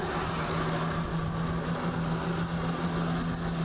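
Jet ski engine running steadily under load, driving a flyboard's water jets as the rider lifts off the water; a steady drone with an even, unchanging pitch.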